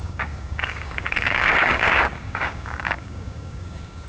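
Snooker balls being handled as the colours are re-spotted between frames: a few light clicks, with a louder rustling rattle of balls for about a second near the middle.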